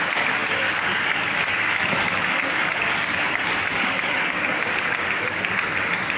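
Spectators in an arena applauding, a steady dense clapping that eases slightly near the end.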